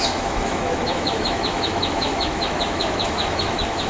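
Steady rain falling, with a bird calling over it: a brief falling whistle at the start, then from about a second in a rapid, even series of short falling chirps, about five a second.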